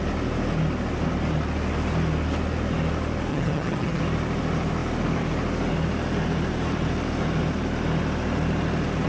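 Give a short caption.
Diesel engine of a four-wheel-drive UTB 445 tractor running at a steady, even speed, with no revving.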